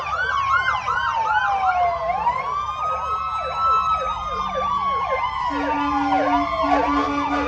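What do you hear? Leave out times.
Sirens of several fire trucks sounding together: fast yelps and slower wails overlap, with steady horn tones breaking in now and then.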